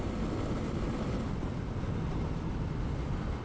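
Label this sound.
motorcycle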